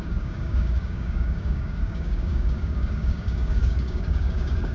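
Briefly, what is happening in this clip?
A Shenzhen electric sightseeing bus in motion, heard on board: a steady low road rumble with a faint motor whine.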